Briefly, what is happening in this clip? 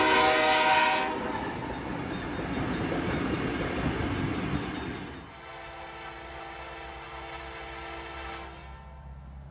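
Diesel locomotive multi-chime air horns sounding in blasts: a long one, a short one and a long one, with the rumble of the passing train between them.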